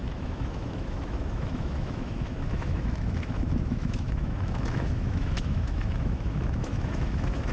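Wind buffeting the helmet camera's microphone during a fast mountain-bike descent on a dirt trail, a loud steady rumble mixed with the tyres rolling over the dirt. A few sharp clicks and rattles stand out about four and a half to five and a half seconds in and again near the end.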